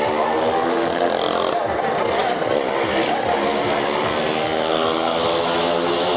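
Motorcycle engine running hard as it circles the wooden wall of a well-of-death drum, its pitch rising and falling as it goes round.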